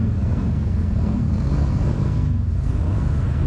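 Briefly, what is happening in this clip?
Can-Am off-road vehicle engine running hard while driving through a mudhole.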